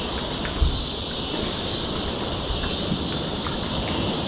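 Steady, high-pitched chorus of insects. There is a brief low thump about a second in.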